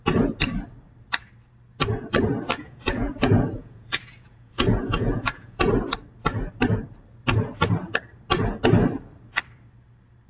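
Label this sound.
hand clapping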